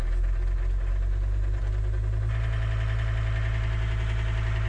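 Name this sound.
skid steer engine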